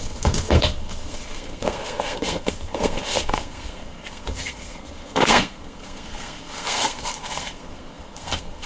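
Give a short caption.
Handling noise of a cardboard trading-card box being cut open with a utility knife and hard plastic card cases being lifted out and set down: scattered clicks, scrapes and knocks of cardboard and plastic.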